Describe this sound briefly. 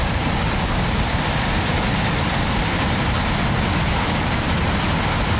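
Ocean waves breaking and surf washing in, a steady rush, with wind rumbling on the microphone.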